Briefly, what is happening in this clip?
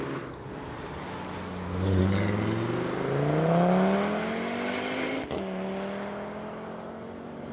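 Alfa Romeo Giulia Quadrifoglio's 2.9-litre twin-turbo V6 exhaust under hard acceleration, loud throughout.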